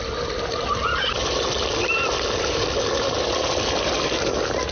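Tomato, ginger and garlic masala bubbling and sizzling in a handi, a steady wet bubbling: the masala has been fried until it has begun to release its oil.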